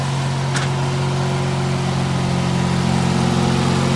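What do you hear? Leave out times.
Garden tractor engine running steadily under load as it pushes snow with a steel V-plow.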